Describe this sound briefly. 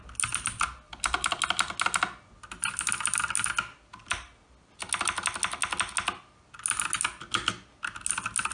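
Typing on a White Shark Spartan tenkeyless mechanical keyboard with Outemu Blue clicky switches.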